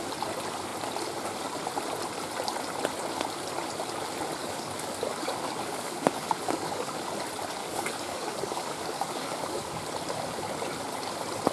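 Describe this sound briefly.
Shallow rocky stream trickling steadily, with scattered small splashes and clicks as hands rinse a plastic bag and bottle in the water.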